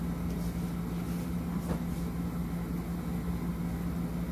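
A steady low machine hum holding one pitch throughout.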